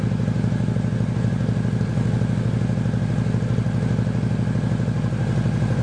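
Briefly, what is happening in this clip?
Harley-Davidson Street Glide V-twin idling through Fuel Moto Jackpot 4-inch slash-up slip-on mufflers on the stock headpipe, a stage 1 build.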